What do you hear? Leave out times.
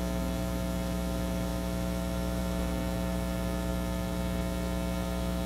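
Steady electrical mains hum: a low buzz with a ladder of higher tones above it, unchanging in pitch and level throughout, with no other sound standing out.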